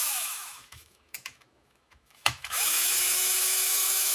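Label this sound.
power screwdriver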